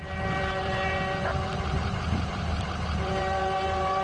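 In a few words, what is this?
train horn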